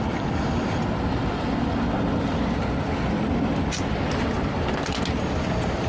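Steady low drone of an outboard motor on a small open fishing skiff moving across the harbour. A quick run of sharp clicks comes a little past halfway.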